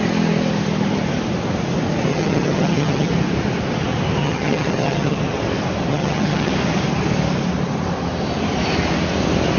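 Steady road traffic at a railway level crossing: a continuous rumble of passing vehicle engines and tyres.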